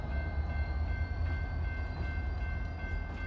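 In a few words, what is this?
train horn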